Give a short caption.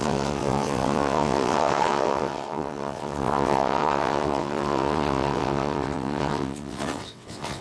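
Toyota Tacoma pickup's engine revving hard with its tyres spinning on loose dirt and gravel, under a thick, steady rush of noise.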